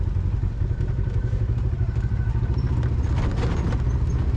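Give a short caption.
Off-road vehicle engine running under changing throttle, its pitch rising and falling as it accelerates and backs off, with a few knocks from the machine working over rough trail.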